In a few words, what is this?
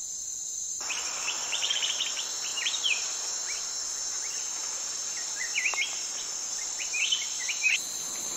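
insects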